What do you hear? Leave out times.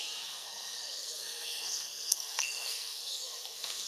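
Forest ambience with many small birds giving short, high, rising chirps throughout.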